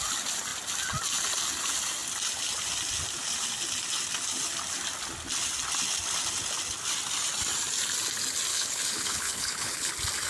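Small waterfall pouring down a slope and splashing onto the ground and onto a person bathing under it: a steady hiss of falling water.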